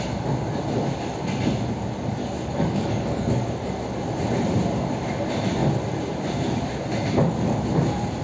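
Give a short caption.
Running noise of an electric commuter train at speed.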